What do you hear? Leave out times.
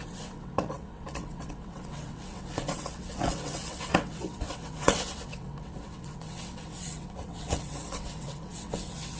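A knife cutting and scraping at packing tape on a cardboard box.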